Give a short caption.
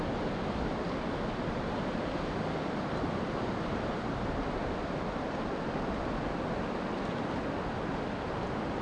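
Steady rush of flowing river water, an even noise with no breaks or distinct events.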